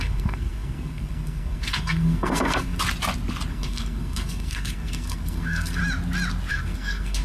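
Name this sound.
electrical short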